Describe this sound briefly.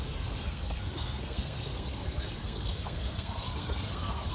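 Outdoor ambience: birds chirping steadily over a low rumble.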